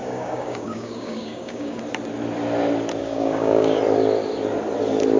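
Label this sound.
vehicle engine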